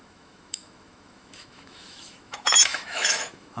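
Small metal connector parts being handled: one sharp click about a second in, then a louder run of metallic clinking and rattling near the end.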